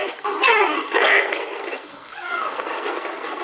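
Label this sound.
puppy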